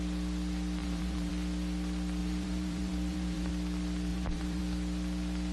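Steady low mains hum and hiss, the noise floor of a worn old film print's soundtrack, with a single click about four and a half seconds in.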